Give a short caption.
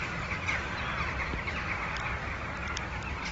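Many birds calling together at dusk as they settle to roost, a dense continuous chatter.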